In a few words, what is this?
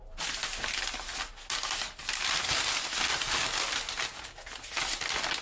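food wrapper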